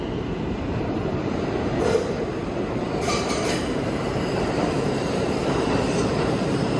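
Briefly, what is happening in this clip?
An R142-family New York subway train runs into the station along the platform with a steady loud rumble.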